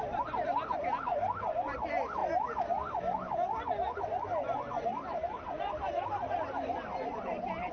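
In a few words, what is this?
siren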